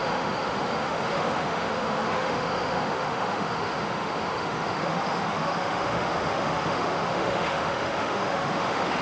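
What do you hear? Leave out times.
Bosch BGS21X320 bagless cylinder vacuum cleaner running steadily, a high motor whine over the rush of air as it cleans a hard floor.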